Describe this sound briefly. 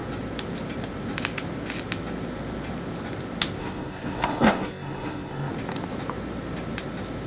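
Irregular light clicks and taps from a D-cell battery and multimeter test-lead probes being handled and pressed against the battery's terminals, over a steady background hiss.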